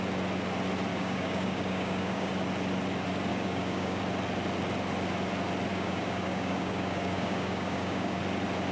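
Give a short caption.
Light aircraft's engine and propeller running steadily at cruise, heard inside the cabin as a loud, constant low hum over a wash of noise.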